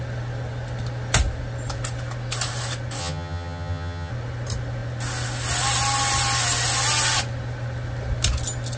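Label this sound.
power tool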